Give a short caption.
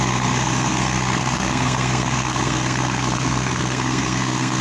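Tractor engine running steadily while the tractor puddles a flooded paddy field on cage wheels.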